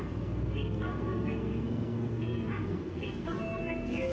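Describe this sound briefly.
People's voices talking over a steady low mechanical rumble.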